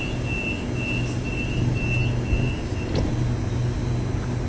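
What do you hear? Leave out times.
Sydney Trains Waratah double-deck electric train standing at a platform, its door-closing warning sounding as a row of about ten short, high, evenly spaced beeps while the doors shut.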